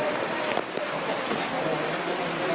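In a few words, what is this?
whistle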